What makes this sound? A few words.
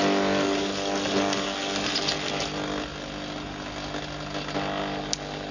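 garden shredder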